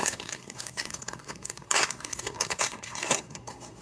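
Foil wrapper of a Pokémon Fates Collide booster pack crinkling and tearing as it is ripped open and the cards are pulled out, a run of crackles with louder bursts about two seconds in and again a little after three seconds.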